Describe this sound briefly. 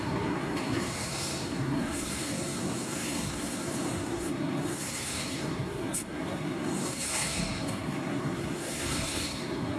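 Hand-chain hoist being hauled.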